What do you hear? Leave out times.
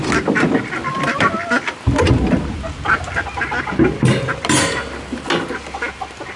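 Poultry calling, with quacks and clucks coming in short bursts throughout, over a few sharp wooden knocks as the coop's nest-box lid is lifted and handled.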